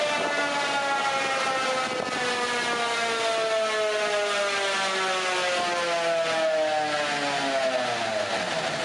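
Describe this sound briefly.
Mitsubishi Pajero T2 rally car's drivetrain and tyres spinning on chassis-dynamometer rollers as they coast down: a whine that falls slowly and steadily in pitch.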